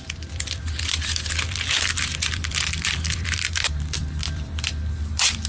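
Duct tape being pulled off the roll and handled, a series of crackly tearing and crinkling noises, with a louder rip right at the start and another sharp one near the end.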